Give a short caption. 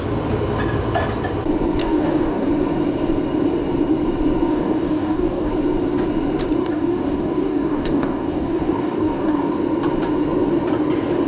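Steady noodle-shop kitchen noise: an even mechanical hum, with a few short clinks of dishes scattered through it.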